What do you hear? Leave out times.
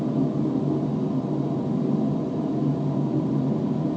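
Steady low hum and rush of indoor room noise, unchanging throughout, with no distinct events.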